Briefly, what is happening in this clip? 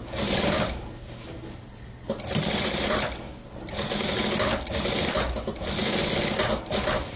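Industrial sewing machine stitching a seam in a cotton dress shirt, running in several short spurts with brief stops between them as the fabric is guided by hand.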